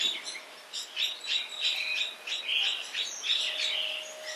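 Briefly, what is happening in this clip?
Many birds chirping and calling over one another, a dense chorus of short calls that keeps up with no break.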